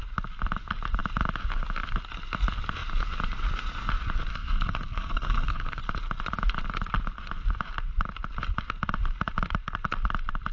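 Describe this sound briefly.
Mountain bike ridden over a rough dirt trail: a steady, dense crackle and rattle of tyres and bike over the ground, with a low rumble underneath.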